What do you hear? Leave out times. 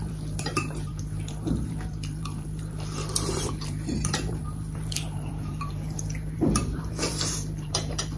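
People eating at a table: chewing, with scattered light clicks of forks and spoons against bowls and plates, over a steady low hum.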